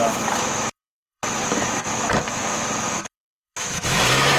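A Nissan Sentra's car door shutting with a single sharp thunk about halfway through, over a steady high chirr of insects. The sound drops out to dead silence twice briefly, and near the end a short swelling rush of noise with a low hum comes in.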